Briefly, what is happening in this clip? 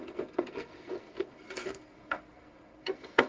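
No. 2 Phillips screwdriver backing screws out of a sheet-metal equipment case, with quick irregular metal clicks and short scrapes as the screws turn and are handled.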